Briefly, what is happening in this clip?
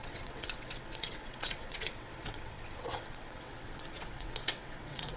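Irregular small clicks and taps from the parts of a No Brand MP-10 Optimus Prime transforming figure as they are folded and pressed into place by hand.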